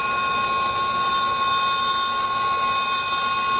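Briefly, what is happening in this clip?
TurboTorch brazing torch flame running steadily, a hiss with a steady high whine, as it heats the copper line joints on an AC compressor to unbraze the old compressor.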